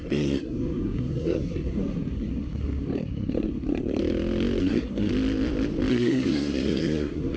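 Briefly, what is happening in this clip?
Motocross bike's engine at race pace, heard close from a camera on the bike, its pitch rising and falling again and again as the throttle is opened and closed through the corners and gears. Wind rush and frequent knocks and clatter from the bike over the rough track run with it.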